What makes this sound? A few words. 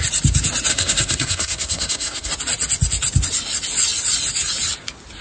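paintbrush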